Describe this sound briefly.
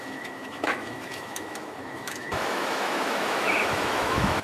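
Split firewood logs knocking together as they are stacked on a woodpile.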